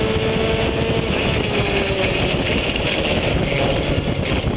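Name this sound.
race car engine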